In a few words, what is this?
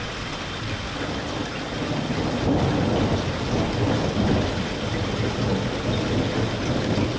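thunderstorm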